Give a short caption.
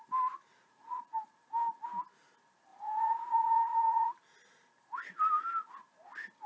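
A man whistling through pursed lips, a halting whistle from someone who has always found whistling hard.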